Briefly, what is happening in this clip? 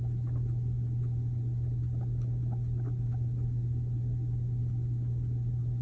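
Steady low hum, with faint short clicks and scuffs from a guinea pig moving about its wire pen.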